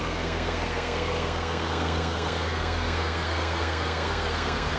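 Steady rush of flowing river water, with a low steady hum underneath.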